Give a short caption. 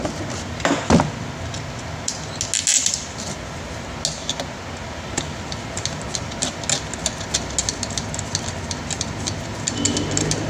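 Metal clinks, clicks and a few sharp knocks as a bare electric fan motor with its shaft and gearbox is handled and set down on a table.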